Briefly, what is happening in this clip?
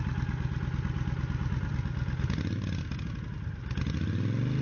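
2013 Honda Fury's 1312 cc V-twin, through its stock exhaust, idling.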